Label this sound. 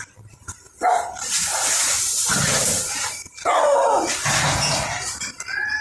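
animal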